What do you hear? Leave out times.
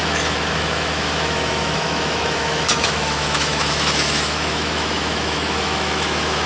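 Kubota KX165 mini excavator's diesel engine running at a steady speed as the machine raises its boom and swings its upper structure.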